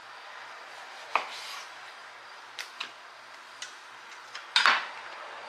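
Scattered sharp knocks and clicks of a knife and kitchen utensils on a cutting board and dishes as tomatoes are cut up, about half a dozen taps with the loudest a double knock about four and a half seconds in.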